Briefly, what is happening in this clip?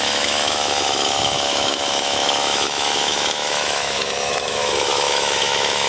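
Gasoline chainsaw idling.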